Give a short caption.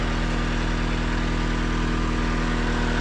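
Engine of a piece of heavy equipment running steadily at idle.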